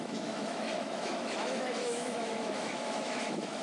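WAP-4 electric locomotive moving slowly along a station track, giving a steady rumble of running noise. Voices can be heard in the background.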